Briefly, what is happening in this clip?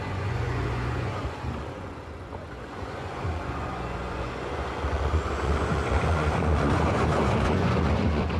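Land Rover Defender's engine running low and steady as it crawls over a rutted sandy off-road track.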